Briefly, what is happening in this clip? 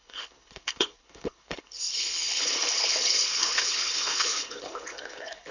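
A few light clicks and knocks.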